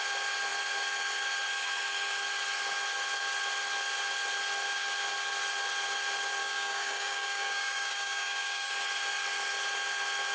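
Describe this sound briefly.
Milling machine running with a steady multi-pitched whine as a 60-degree countersink in its spindle cuts the small tip off each tooth of a ratchet wheel, under flood coolant.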